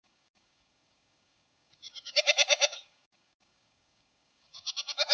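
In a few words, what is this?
goat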